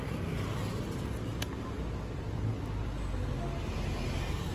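Steady low rumble of passing road traffic on a busy city street, with one brief click about one and a half seconds in.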